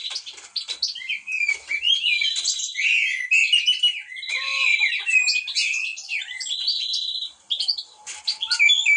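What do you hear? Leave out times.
Blackbirds and other songbirds singing together: a dense mix of quick whistled chirps and warbling phrases.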